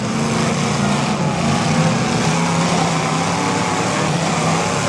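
Engines of several demolition derby cars running together in a loud, steady drone, with no separate crash stands out.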